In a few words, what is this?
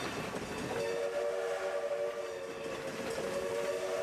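steam whistle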